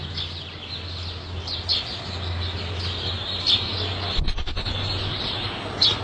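Birds chirping now and then over a steady low hum. About four and a half seconds in, a sudden loud low rumble swells and fades away over about a second.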